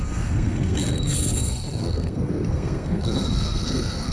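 Wind rumbling on the microphone over the sea while a fish is played on a spinning rod. The reel's drag buzzes high in two short spells as the fish takes line.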